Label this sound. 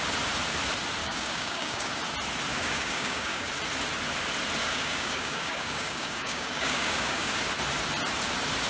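rain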